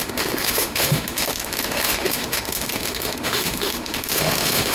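Clear plastic zip-lock bag crinkling and crackling as it is handled and its zip closure is pulled open, louder near the end.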